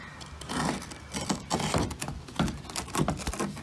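A steel rod prodding and scraping along the rusted roof-skin seam of a Chrysler VG Valiant, making a run of irregular clicks, scrapes and creaks as the roof skin flexes. The roof skin has rusted through and come apart from the body along the back. The loudest knock comes about two seconds in.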